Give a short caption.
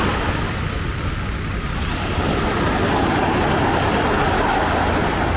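Small surf waves breaking and washing up on a sandy beach, the wash swelling and easing several times over a steady low rumble.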